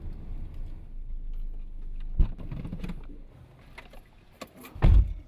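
Car engine running, heard from inside the cabin, with a sharp click about two seconds in. The engine sound then drops away, a few small clicks and rattles follow, and a car door shuts with a heavy thump near the end.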